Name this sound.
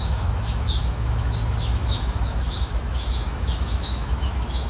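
animal chirps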